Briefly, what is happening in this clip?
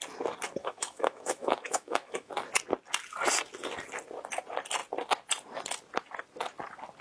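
Close-miked eating of a charcoal-grilled pork rib: repeated bites into the glazed, charred meat and chewing, with many sharp clicks all through.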